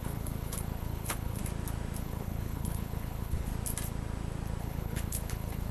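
Small screwdriver turning out the display-hinge screws of an Asus C300 Chromebook: scattered faint clicks and ticks of the bit working in the screw heads at irregular spacing, the strongest a little before the middle, over a steady low hum.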